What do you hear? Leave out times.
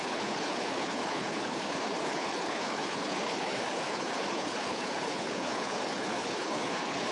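Broad river rapids rushing steadily over a rocky bed: an even, unbroken whitewater noise.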